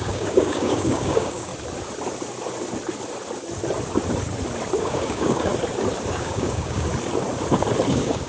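Small sea waves lapping and splashing against shoreline rocks, an irregular soft wash.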